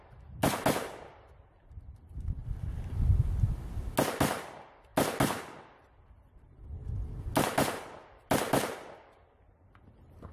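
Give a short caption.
AR-15 rifle fired in quick double taps.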